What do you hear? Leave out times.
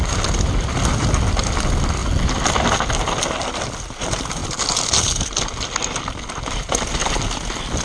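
Wind rushing over the helmet-camera microphone as a Scott Spark full-suspension mountain bike with 120 mm travel descends rocky dirt singletrack, its tyres crunching over stones. Many sharp clicks and rattles come from the bike as it hits the rocks.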